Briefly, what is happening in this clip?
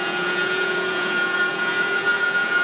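OMNI 12S multi-spindle CNC router-turner carving wood on its rotary axis: the router spindle whines at a steady pitch while the bit cuts and rasps the turning wood.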